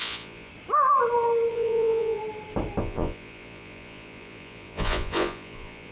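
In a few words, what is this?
door knock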